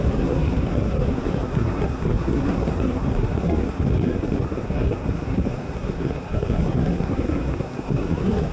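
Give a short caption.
Steady wind rush on the microphone of a motorcycle being ridden at speed, with the Honda Africa Twin CRF1000L's parallel-twin engine and road noise underneath.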